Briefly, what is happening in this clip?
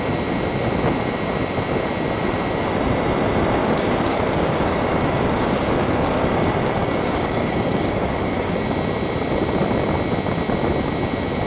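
Electric motor and propeller of a Fox model glider running in flight, heard from a camera mounted on the model, with a steady whine over airflow rush.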